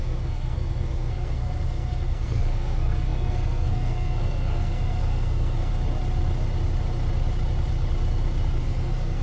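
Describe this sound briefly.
Mercedes-Benz O-500MA articulated bus diesel engine with a holed exhaust, idling with a steady rumble.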